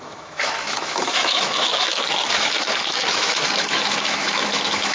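Compressed air and water sputtering out of an RV outside-shower hose fitting as the line is opened to drain it, with a rapid chattering. The Floë drain-down system's small 12 V air compressor is running, a steady hum coming in about two-thirds through.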